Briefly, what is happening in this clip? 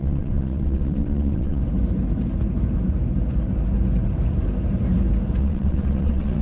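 Cabin noise of a Boeing 737-700 on its landing rollout.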